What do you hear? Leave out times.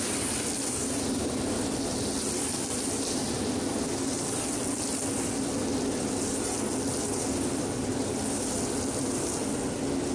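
Soapy cleaning solution poured from a plastic container and splashing onto a wet carpet.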